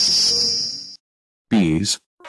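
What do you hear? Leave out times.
Cicadas singing.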